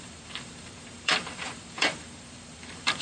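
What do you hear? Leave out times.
Screwdriver tightening the screw on a PCI card's metal bracket in a computer case: a few separate metal clicks and ticks.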